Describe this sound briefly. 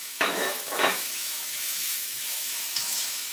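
Chopped onions sizzling in oil in a wok while a silicone spatula stirs them. A few short knocks and scrapes against the pan stand out.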